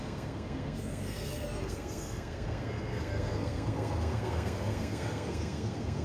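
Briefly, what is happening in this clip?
Double-stack intermodal freight train's well cars rolling past close by: a steady loud rumble and clatter of steel wheels over the rail joints, with brief high wheel squeals a few times.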